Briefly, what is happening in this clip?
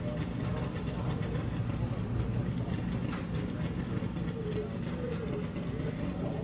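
Steady engine noise with distant voices mixed in. It runs at an even level throughout, with no revs.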